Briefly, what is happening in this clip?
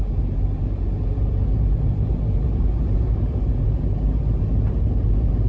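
Toyota HiAce minibus with a 2.8-litre diesel engine, running, heard from inside the passenger cabin as a steady low engine and road rumble.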